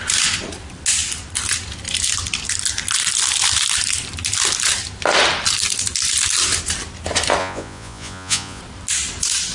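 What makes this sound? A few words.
plastic wrapping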